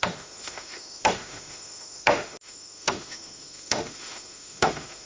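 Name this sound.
knocking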